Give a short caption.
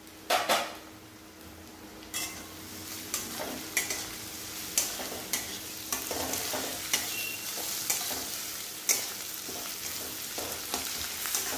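Chopped onions, green chillies and crushed ginger-garlic sizzling in oil in an aluminium kadai, with a metal spatula scraping and knocking against the pan as they are stirred.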